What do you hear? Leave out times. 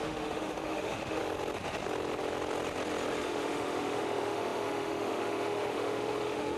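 Racing kart engine running hard at race pace, its pitch rising and falling through the corners.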